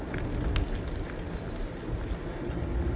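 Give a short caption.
An e-bike being ridden: wind rumbling on the microphone and tyre noise.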